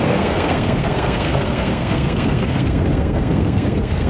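Mine-train style roller coaster running along its steel track, heard from a car: a steady loud rumble and rattle of the train, mixed with wind buffeting the microphone.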